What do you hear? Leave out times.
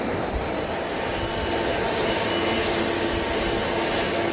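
Jet airliner engines running: a steady rush of noise with several held whining tones.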